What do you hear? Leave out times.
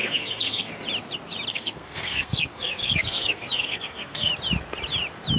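A flock of young Leghorn pullets peeping continuously.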